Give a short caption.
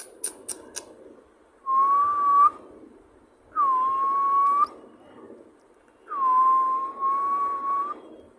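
A quick run of about six sharp clicks.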